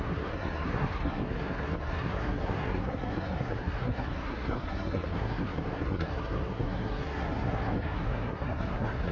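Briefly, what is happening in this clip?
Steady wind buffeting a neck-mounted GoPro's microphone while riding a Wolf King GT Pro electric scooter at road speed.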